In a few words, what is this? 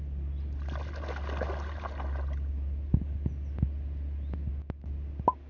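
water splashing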